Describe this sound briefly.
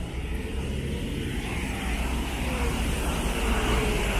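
A car passing on wet asphalt, its tyres hissing on the rain-soaked road, over a steady low traffic rumble.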